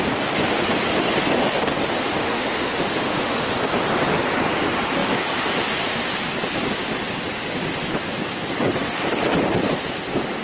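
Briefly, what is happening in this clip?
Heavy sea surf breaking, with strong wind buffeting the microphone: a steady, unbroken rush of noise.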